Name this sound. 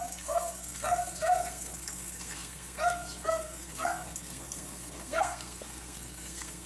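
dog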